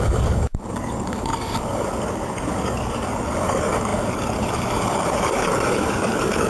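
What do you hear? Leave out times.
Razor electric scooter riding over a rough dirt track: its small hard wheels rattle and rumble over the ground under the hum of the motor.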